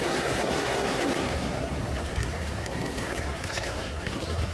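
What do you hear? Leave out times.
Small waves washing against the rocks at the water's edge.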